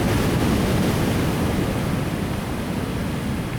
南田海岸親水公園, 達仁鄉 - Sound of the waves
Sound of the waves, Rolling stones
Zoom H2n MS+XY
Daren Township, 台26線